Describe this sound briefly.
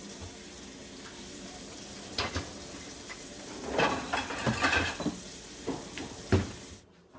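Dishes and cups clinking and clattering as they are loaded into a dishwasher's wire racks, in irregular bursts over a steady hum.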